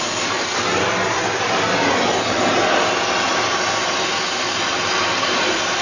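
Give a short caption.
Oxy-acetylene torch with a rosebud heating tip.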